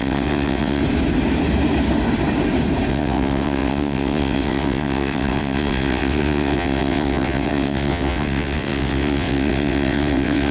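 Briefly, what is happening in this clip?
Freight cars of a long manifest train, tank cars and covered hoppers, rolling steadily past. Their wheels make a continuous rumble on the rails, with occasional sharp clacks.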